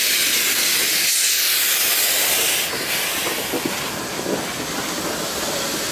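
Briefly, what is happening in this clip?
South African Railways GMAM Garratt steam locomotive letting off steam.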